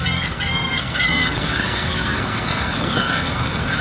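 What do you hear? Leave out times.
Birds calling: a series of repeated arched calls.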